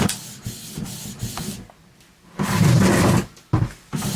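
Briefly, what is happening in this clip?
Canon Pixma MX922 inkjet printer printing a CD label.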